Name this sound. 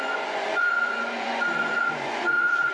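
reversing alarm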